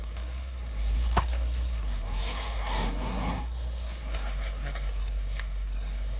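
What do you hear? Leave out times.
UAZ Patriot SUV's engine running at low revs as it pushes slowly through deep snow.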